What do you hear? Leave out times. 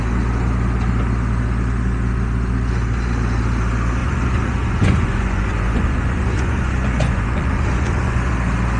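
John Deere 6175M tractor's six-cylinder diesel engine running at a steady low speed, a constant low hum.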